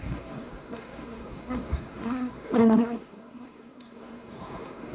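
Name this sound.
honeybee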